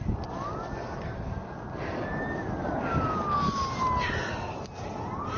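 Police car siren wailing, its pitch rising and falling slowly with each sweep lasting about two seconds.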